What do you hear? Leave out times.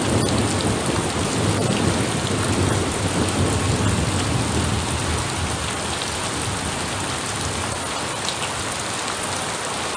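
Steady rain falling.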